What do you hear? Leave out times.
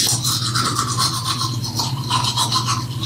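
Toothbrush scrubbing teeth in a run of short, scratchy strokes.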